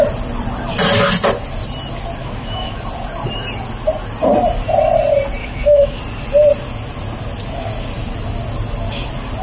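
Chickens clucking a few short times around the middle, over a steady high-pitched drone of insects, with a short noisy burst about half a second in.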